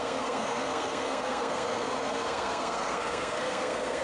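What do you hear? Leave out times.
Handheld hair dryer running steadily, its air stream aimed at wet acrylic paint to blow it across a canvas.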